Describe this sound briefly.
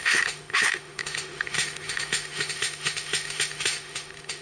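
Airsoft rifle firing single shots as sharp snaps.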